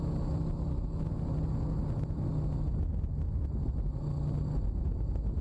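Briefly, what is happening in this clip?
Honda ATV's single-cylinder four-stroke engine running steadily as the quad rides across rough ground, a low hum with rumble, dipping briefly a few times.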